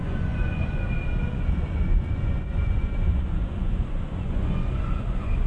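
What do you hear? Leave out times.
City street traffic: a line of cars creeping past at walking distance, with a steady low engine rumble.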